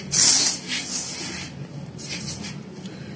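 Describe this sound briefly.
A hand rubbing and tossing roasted rice flour in a steel bowl while water is worked in to moisten it for puttu. It makes soft rustling scrapes in irregular bursts.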